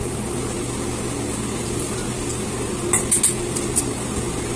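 Steady low room hum, then a little over three seconds in three quick light clinks of a spoon against a dish, followed by one fainter tick near four seconds.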